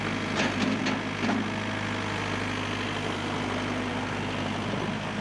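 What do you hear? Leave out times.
2006 John Deere 4320 tractor's four-cylinder turbocharged diesel engine running steadily while the tractor drives and works its front loader.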